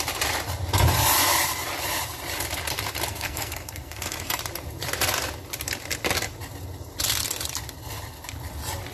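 Plastic instant-noodle packet crinkling as it is handled and torn open, irregular crackles with the loudest about half a second in.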